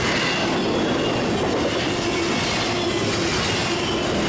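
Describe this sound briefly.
Double-stack intermodal well cars rolling past at speed: a steady loud rumble of steel wheels on rail with a regular clatter, and repeated short falling wheel squeals.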